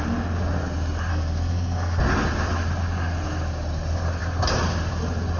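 Excavator's diesel engine running with a steady low rumble at a demolition site, with two sudden crashes of demolition rubble, the louder one about two seconds in.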